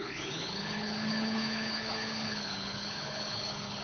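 The electric rotor motors of a JJRC Dusk 4-channel toy RC helicopter spin up with a rising whine on one-button takeoff. The helicopter then hovers with a steady high whine that dips slightly in pitch a little past the middle.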